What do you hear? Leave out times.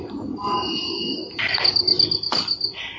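Forest birds calling.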